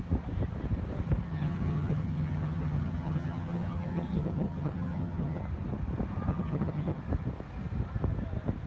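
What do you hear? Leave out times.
Wind buffeting the microphone on the open top of a moving vehicle, over a steady bed of vehicle and traffic noise.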